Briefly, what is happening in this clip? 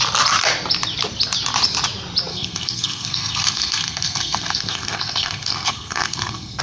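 Dog chewing and tearing an instant noodle container, a steady run of crinkling, crackling packaging with sharp snaps.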